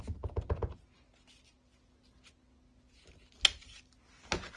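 Clear acrylic stamp block dabbed rapidly against an ink pad, a quick run of light taps lasting about a second. Later, two sharp separate knocks of the acrylic block against the work surface.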